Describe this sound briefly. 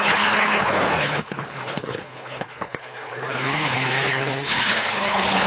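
Rally cars at racing speed, engines revving hard and dropping through gear changes as they pass one after another. The sound changes abruptly several times as one car gives way to the next.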